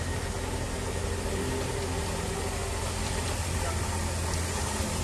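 Engine of a miniature railway locomotive running steadily as the train passes, growing slightly louder, over the constant rush of a fast-flowing stream.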